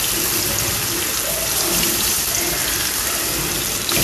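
Chicken meatballs shallow-frying in oil in a non-stick kadai, browning: a steady sizzle.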